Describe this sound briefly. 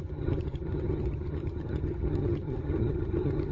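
Wind buffeting the microphone of a handlebar-mounted GoPro as a road bike descends at speed: a steady, loud rush, heaviest in the low end, without let-up.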